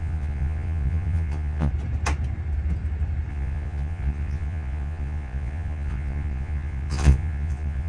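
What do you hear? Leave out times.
Steady low rumble of a VR InterCity train running at speed, heard from inside the carriage.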